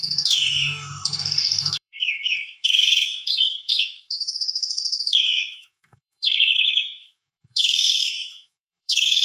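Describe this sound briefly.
Javan pied starling (jalak suren) singing loudly.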